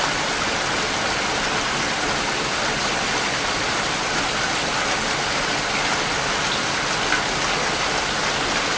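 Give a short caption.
Steady rain falling, with water dripping off the edge of a roof eave.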